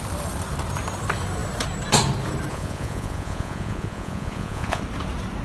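Steady low rumble of city road traffic, with a single sharp clack about two seconds in and a fainter one near the end.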